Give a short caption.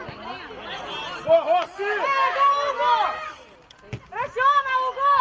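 Players and coaches shouting and calling out to each other during play.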